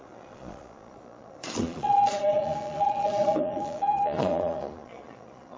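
JR 209-series electric train's door chime, a two-note high-then-low chime repeated three times, while the sliding passenger doors work with an air hiss and a thud.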